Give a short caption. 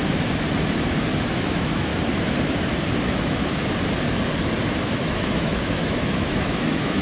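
Steady rush of flowing river water.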